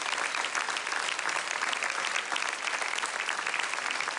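Large audience applauding steadily: a dense, even patter of many hands clapping.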